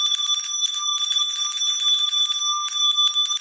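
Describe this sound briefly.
Metal handbell shaken continuously, its clapper striking rapidly and the bell ringing a steady, high tone.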